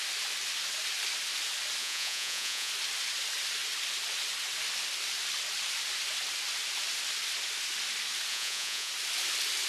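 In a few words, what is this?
waterfall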